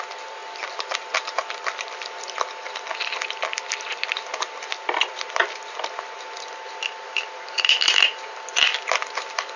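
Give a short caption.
Bites into a white clay bar coated in red clay paste: crisp cracks and crunches come in clusters as it is chewed, over a faint steady hum.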